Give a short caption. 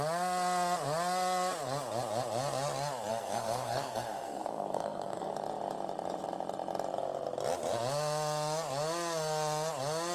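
Two-stroke gasoline chainsaw ripping lengthwise along the grain of a rambutan log.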